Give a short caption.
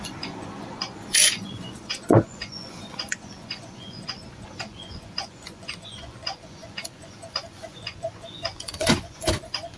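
Small clicks and knocks of metal and plastic parts as a Polaroid SX-70 camera is taken apart by hand.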